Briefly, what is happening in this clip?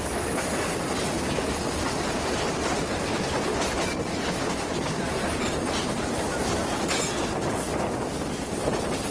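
Passenger train running along the track, heard from a carriage window: a steady rumble of wheels on rails with scattered clicks.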